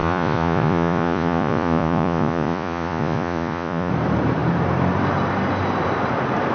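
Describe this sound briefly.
Freight train of double-stack container cars rolling steadily across a steel girder bridge, mixed with road traffic of cars and pickups driving underneath.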